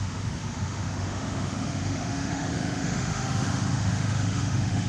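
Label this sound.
vehicle engine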